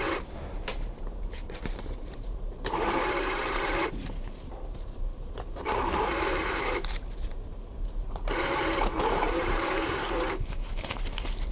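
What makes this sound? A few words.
toy bank motor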